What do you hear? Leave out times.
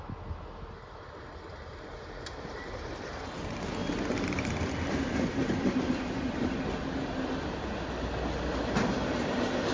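Diesel-hauled herbicide sprayer train of tank cars and boxcars passing close by. The locomotive's rumble builds as it approaches.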